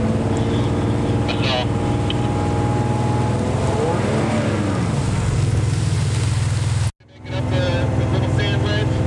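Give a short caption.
Engines of lifted Toyota 4Runners running at low speed, their pitch rising and falling as they are revved. The sound comes in several short takes that cut off abruptly.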